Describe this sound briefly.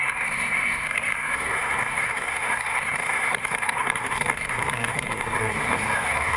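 BMW 2002 race car's four-cylinder engine running hard at high revs, heard from inside the cabin. Its pitch climbs steadily and drops sharply a few times before climbing again.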